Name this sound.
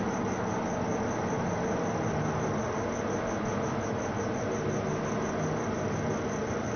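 cricket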